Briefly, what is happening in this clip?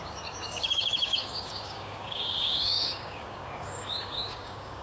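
A bird calling again and again.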